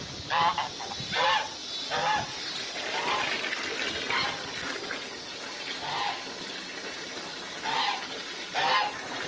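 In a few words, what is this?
goose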